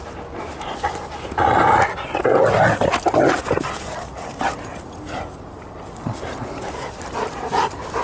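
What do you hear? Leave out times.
A Cane Corso puppy and a Rhodesian Ridgeback play-fighting.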